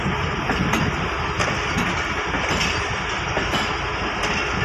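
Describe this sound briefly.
Pakistan Railways passenger coaches rolling past close by at steady speed: a continuous running noise of wheels on rail, with light clicks of the wheels over the track.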